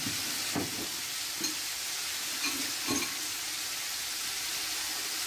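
Chicken pieces frying in a metal wok: a steady sizzling hiss, with a few light knocks about a half, one and a half and three seconds in.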